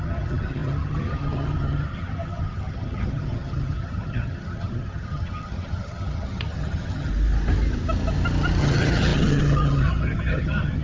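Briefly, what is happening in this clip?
Night city street traffic, with a steady low rumble of cars.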